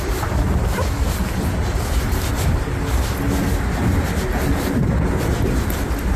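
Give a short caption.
Outdoor city background noise while walking: a steady low rumble with no distinct events.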